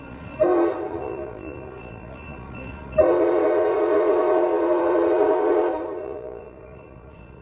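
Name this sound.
train horn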